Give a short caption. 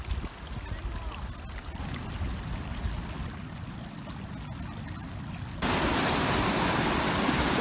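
A low, uneven rumble.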